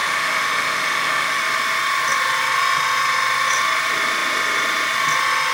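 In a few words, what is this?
milling machine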